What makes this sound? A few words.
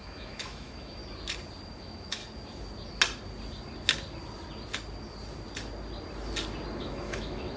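hand tool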